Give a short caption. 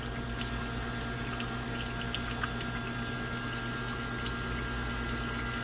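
Brake fluid with air bubbles trickling from an opened rear brake caliper bleeder screw into a catch cup, under pressure from a pressure bleeder, with many small scattered splashes and crackles over a steady low hum. The bubbles are air being purged from newly fitted brake lines.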